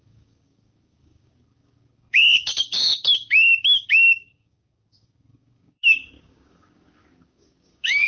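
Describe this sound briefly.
Orange-headed thrush (anis merah) singing.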